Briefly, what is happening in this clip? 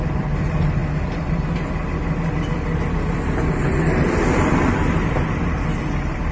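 Diesel construction machinery running steadily.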